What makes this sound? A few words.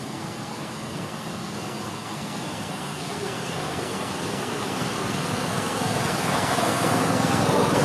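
noise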